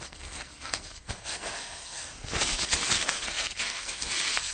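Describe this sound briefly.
Paper being crunched and crumpled.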